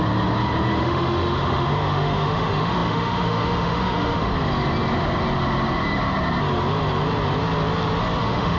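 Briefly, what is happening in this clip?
Dirt modified race car's V8 engine at racing speed, heard from inside the cockpit, loud and continuous. Its pitch rises and falls repeatedly as the throttle is lifted into the corners and reapplied on the straights.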